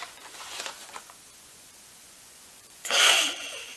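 Hands rummaging in a paper bag with soft rustles and light clicks, then, about three seconds in, a short, loud breath out through the nose, like a snort of laughter.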